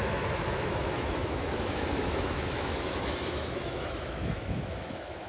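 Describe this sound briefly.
Airbus A330 jet airliner on final approach passing low overhead.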